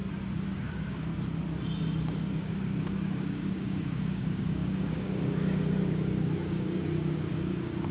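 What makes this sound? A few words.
traffic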